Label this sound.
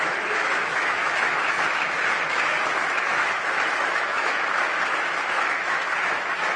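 applause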